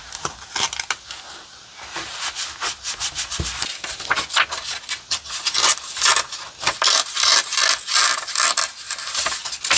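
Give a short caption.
Paper rustling and crinkling as hands handle, rub and smooth sheets of paper onto a journal page. The crackling comes in two long busy stretches.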